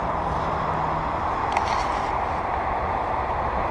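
Steady hum of distant road traffic.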